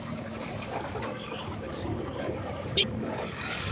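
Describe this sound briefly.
JCB 3DX backhoe loader's diesel engine running as the machine drives along a road.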